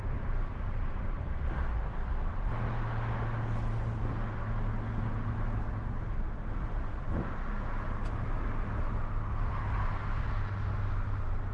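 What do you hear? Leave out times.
Renault Kangoo van's 1.4-litre petrol engine and road noise while driving: a steady low drone whose pitch steps up and down a few times as the engine speed changes.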